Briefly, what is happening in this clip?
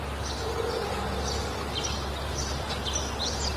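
Many small birds chirping busily and irregularly in the trees, over a steady low rumble.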